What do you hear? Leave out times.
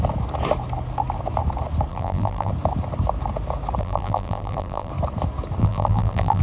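A boxer puppy licking whipped cream out of a small paper cup.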